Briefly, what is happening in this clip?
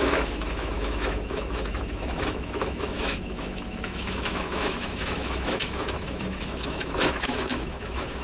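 Young monitor lizard chewing and swallowing a mouse.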